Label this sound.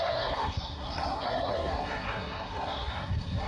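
songbird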